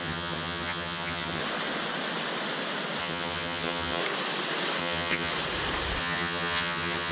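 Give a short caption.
Flash flood in a desert riverbed: fast, muddy floodwater rushing with a steady, unbroken noise.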